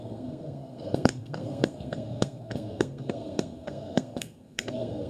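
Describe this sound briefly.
Hands-free electric breast pump running.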